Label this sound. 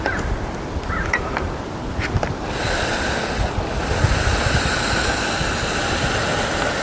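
breathing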